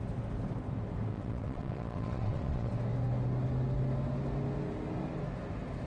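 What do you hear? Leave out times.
Toyota Avanza being driven: steady engine and road noise.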